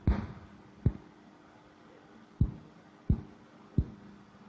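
Six sharp clicks at uneven intervals, over a faint steady electrical hum from an opened microwave oven.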